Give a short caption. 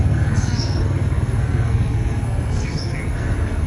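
A songbird calling.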